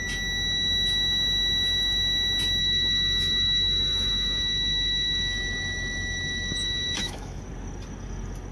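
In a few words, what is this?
warning buzzer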